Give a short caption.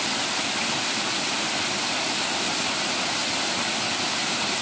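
Small waterfall: water cascading over rocks with a steady rushing that does not change.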